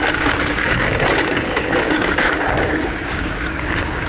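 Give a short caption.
Rockrider mountain bike rolling over rocky singletrack: a continuous rush of tyres on stones and gravel, with many small knocks and rattles from the bike over the bumps.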